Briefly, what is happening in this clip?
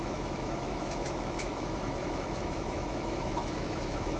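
A car engine idling steadily.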